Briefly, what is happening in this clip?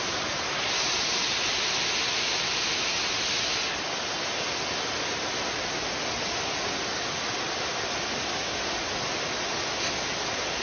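Floodwater torrent rushing steadily down a street, a loud continuous noise of churning water.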